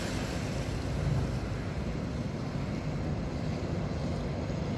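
Steady wind buffeting the microphone over choppy water, with the low rumble of a motor barge passing close by.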